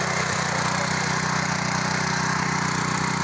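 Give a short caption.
Small air-cooled engine of a walk-behind rotary power tiller running steadily just after being pull-started, working its blades through soil.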